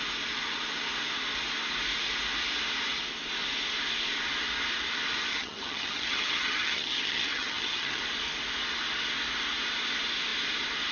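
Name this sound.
hot air gun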